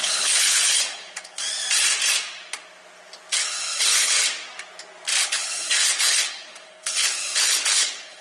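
Makita 18V cordless impact wrench running lug nuts onto a steel wheel's studs in a series of short bursts, one nut after another.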